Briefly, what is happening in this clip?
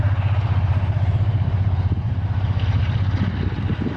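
Tasrail diesel-electric freight locomotives drawing near, their engines a steady low drone that grows louder.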